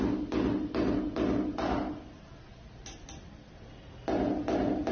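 Hammer blows driving a metal anchor fastener into a drilled hole in a wall, about two to three strikes a second. The hammering stops for about two seconds in the middle, then a steady run of blows starts again near the end.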